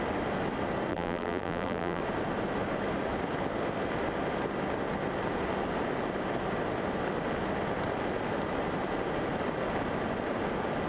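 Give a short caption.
Skyshadow S800 FPV flying wing in flight, heard from its onboard camera: a steady rush of wind over the plane with the faint, steady whine of its electric motor and propeller.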